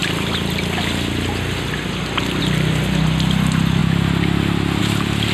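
Water trickling and dripping, with scattered faint ticks, over a low steady motor hum that grows louder about two and a half seconds in.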